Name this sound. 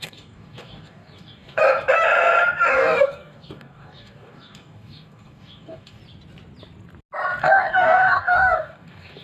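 rooster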